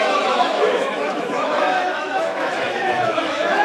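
A crowd of people, mostly men, talking at once: steady overlapping chatter with no single voice standing out.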